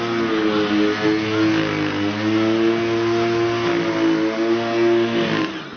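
Trials motorcycle engine held at steady, fairly high revs, its pitch dipping slightly a couple of times as the rider balances and turns the bike; the engine note falls away shortly before the end.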